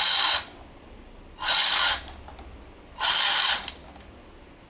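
Small electric drive motor and gears of a model RC bus whirring in short bursts as the forward button is pressed: one stops about half a second in, then two more of about half a second each follow, a little over a second apart. The motor runs but the bus barely moves forward, a drive fault in its differential.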